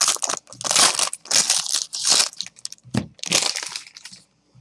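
Trading card pack wrapper being torn open and crinkled by hand in a series of rustling crunches, with a dull knock a little past three seconds.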